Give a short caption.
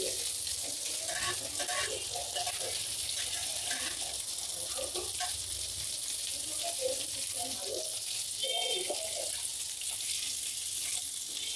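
Small whole fish shallow-frying in hot oil in a nonstick frying pan, with a steady sizzle. A spatula scrapes and taps against the pan a few times as the fish are moved and lifted.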